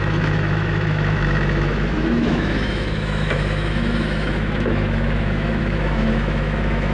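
Diesel engine of a compact CAT hydraulic excavator running steadily under load while it dumps and digs sand. There are a couple of faint knocks around the middle.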